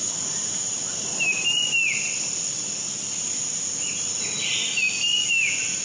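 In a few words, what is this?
cicada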